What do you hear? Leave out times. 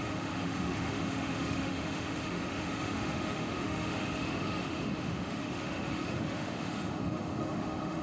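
John Deere 9560 STS combine's six-cylinder turbo diesel engine running steadily, with a steady whine above the engine note.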